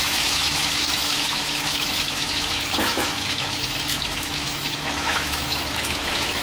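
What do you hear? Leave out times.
Whole chicken wings deep-frying in a wok of hot oil.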